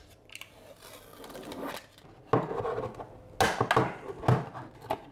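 Handling noise from a hard 3D-printed plastic housing being picked up and turned over on a desk: soft rustling at first, then a few sharp knocks as it bumps the tabletop, the loudest about two-thirds of the way through.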